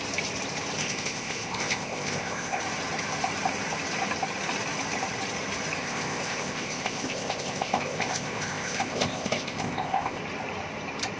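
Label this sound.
knife chopping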